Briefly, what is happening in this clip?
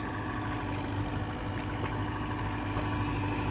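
Tractor diesel engine running steadily as it drives a rotavator (rotary tiller) through wet, waterlogged soil, growing gradually louder as it comes up close.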